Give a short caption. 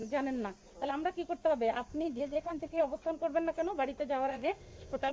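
A woman's voice talking in short phrases over a steady background hiss.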